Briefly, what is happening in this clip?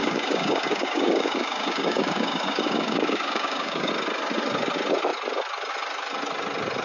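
Nissan Navara 2.3 dCi four-cylinder diesel engine idling steadily.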